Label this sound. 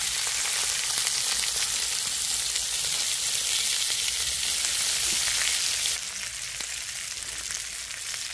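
sizzling meat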